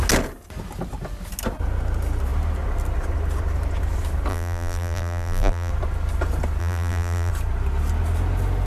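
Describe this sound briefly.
Air-cooled Volkswagen Beetle flat-four engine running steadily at low speed, heard from inside the car.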